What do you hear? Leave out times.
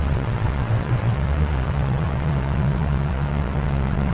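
Steady low engine rumble whose pitch and level shift and swell several times, over an even hiss.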